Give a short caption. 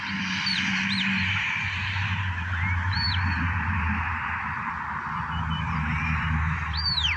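Wild birds calling over open pasture.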